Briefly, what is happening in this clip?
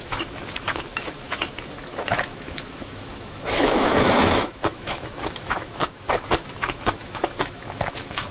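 Close-miked eating of thin wheat noodles in broth (janchi guksu).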